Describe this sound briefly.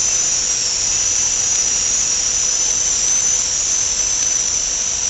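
Loud, steady high-pitched machine whine, with a fainter steady low hum beneath it.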